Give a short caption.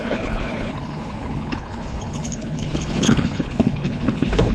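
Small outboard motor on a skiff running steadily at low speed.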